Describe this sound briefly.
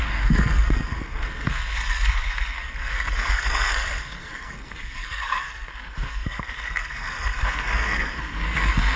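Skis hissing and scraping over packed snow, with wind rumbling on the microphone of a body-worn camera.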